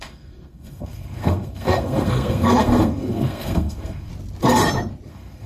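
Rubbing and scraping from hands, tools and a body shifting against the underside of a car and the concrete, with a loud scrape about four and a half seconds in and a shorter one near the end.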